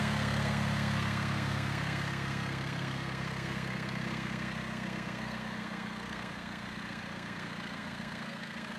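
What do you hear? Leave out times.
John Deere 6130M tractor's 4.5-litre four-cylinder diesel idling steadily.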